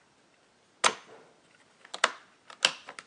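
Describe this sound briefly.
Throttle trigger of an MS660-clone chainsaw being squeezed and released by hand in a function check of a newly fitted trigger and throttle rod. There are about half a dozen sharp clicks, irregularly spaced, as the trigger and throttle snap back.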